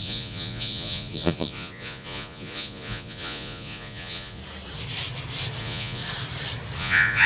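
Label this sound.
rooster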